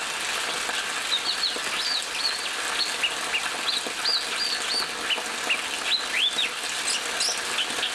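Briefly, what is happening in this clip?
Orange-headed thrush singing a rapid string of short, varied whistled and chirping notes, over a steady hiss of rain.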